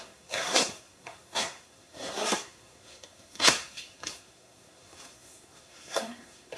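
A handheld paper-distressing tool scraping along the edge of patterned paper. It makes a series of short, dry scraping strokes, about eight, unevenly spaced, roughing up the paper edge.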